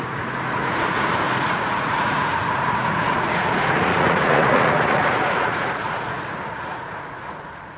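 Rushing pass-by noise of a pack of racing bicycles sweeping past on a paved road. It swells about halfway through, then fades away near the end.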